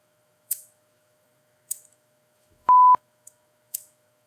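Sharp snips of hobby side cutters on plastic model-kit parts, a few single clicks about a second apart. About two and a half seconds in, a short, loud, pure beep of one steady tone, the loudest sound here.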